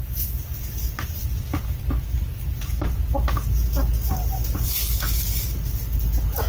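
Hens pecking at grapes on a plastic tray: scattered sharp taps, one louder about three seconds in, with a few quiet clucks.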